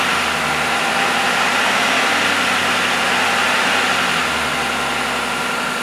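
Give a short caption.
Maruti Suzuki Alto 800's 800 cc three-cylinder petrol engine idling, heard at the tailpipe, its pitch drifting slightly up and down.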